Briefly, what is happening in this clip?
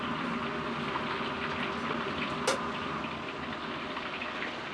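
Restaurant kitchen background noise: a steady rushing sound.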